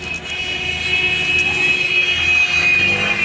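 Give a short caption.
A motor vehicle passing close by on the road.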